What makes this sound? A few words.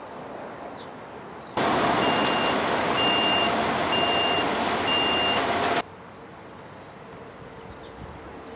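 reversing alarm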